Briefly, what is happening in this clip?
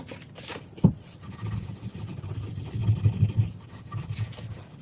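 Handheld electric heat gun blowing, heating a cricket bat's plastic protective facing to loosen it.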